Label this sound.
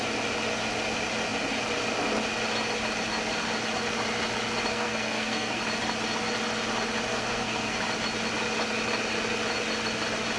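lathe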